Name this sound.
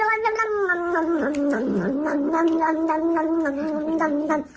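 cat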